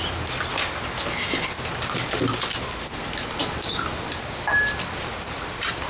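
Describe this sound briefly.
Puppies' claws scrabbling and clicking on a hard plastic sandbox lid as they play in it, with the lid rocking and knocking on the patio tiles.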